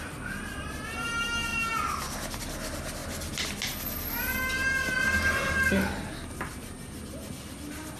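A cat meows twice: two long calls, each rising and then falling in pitch, with two sharp clicks between them.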